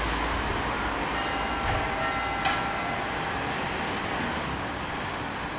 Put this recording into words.
standing in the hotel balcony. Easter evening. calling to mass